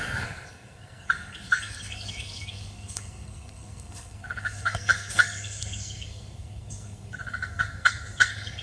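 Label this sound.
turkey call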